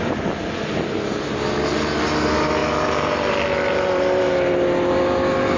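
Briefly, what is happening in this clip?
Several motorcycles passing at speed on a race circuit, their engine notes overlapping and rising and falling in pitch as they go by.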